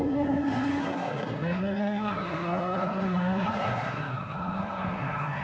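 Turbocharged four-cylinder World Rally Car engine at high revs on a gravel stage. The pitch holds high for about a second and a half, then drops and swings up and down several times as the driver lifts off and gets back on the throttle. Tyres scrabble and hiss on the loose gravel beneath it.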